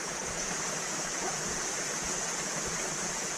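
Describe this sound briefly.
Steady rush of a muddy, rain-swollen forest creek running over rocks and logs.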